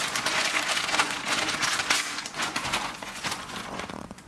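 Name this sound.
plastic bag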